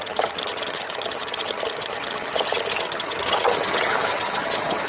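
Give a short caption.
Xplorer Ambassador electric scooter riding along, its motor giving a steady whine that drifts slightly up and down in pitch, with frequent rattling clicks from the scooter as it rolls.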